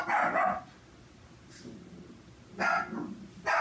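Domestic dog barking: two short barks near the end, under a second apart.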